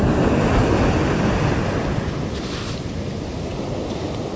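Ocean surf washing up onto the beach, with wind buffeting the microphone.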